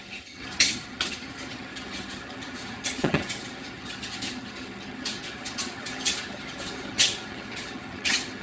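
Scattered light clicks and taps of a small metal scent tin being handled with gloved hands against a newborn puppy, about a dozen sharp ticks over a steady hiss. The loudest comes about half a second in, and another strong one near the end.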